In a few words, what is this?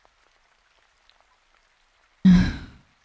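sigh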